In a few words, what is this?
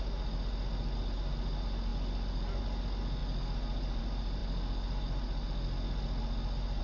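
boat engine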